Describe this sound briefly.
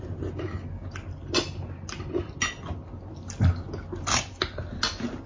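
Eating sounds: chewing and biting, with forks clicking and scraping on ceramic plates in scattered short clicks.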